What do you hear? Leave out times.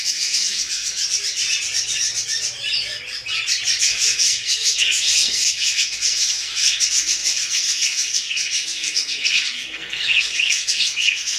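Several budgerigars chattering and warbling: a dense, unbroken stream of high chirps and twitters, with two brief lulls, about a quarter and about half way through. It is the budgie chatter that breeders play to bring birds into breeding condition.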